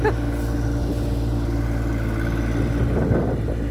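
John Deere 1025R compact tractor's three-cylinder diesel engine running steadily under the front loader, with a short stretch of crackling from dry tomato vines being dragged about three seconds in.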